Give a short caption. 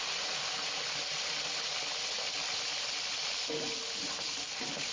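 Whole bird's-eye and red chillies frying in hot oil in a wok, a steady sizzling hiss.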